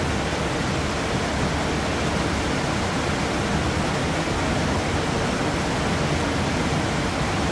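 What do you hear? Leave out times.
Steady rain: a dense, even hiss that does not let up.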